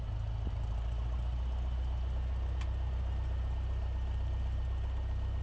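Cessna 172's piston engine and propeller droning steadily in the cabin as a low hum, with one faint click about halfway through.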